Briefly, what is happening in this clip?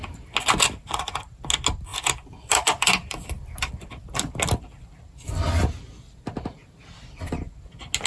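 Irregular small clicks, taps and scrapes of fingers working close up on a MIDI fuse holder, handling the nut on its stud and fitting a yellow crimped ring terminal on red cable over it.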